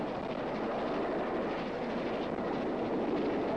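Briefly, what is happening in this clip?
Steam-hauled express passenger train running at speed.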